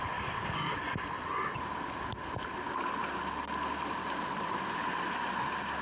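Shallow mountain stream rushing over rocks and splashing around a person lying back in the current. Two sharp knocks stand out, about one and two and a half seconds in.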